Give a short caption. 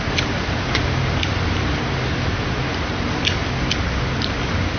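A metal spoon stirring fried rice in a nonstick frying pan, with scattered sharp clicks as it knocks and scrapes against the pan, over a steady low hum.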